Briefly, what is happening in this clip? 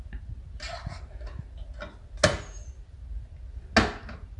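Handling noises on a plastic portable CD boombox: hands rubbing and fumbling over the case.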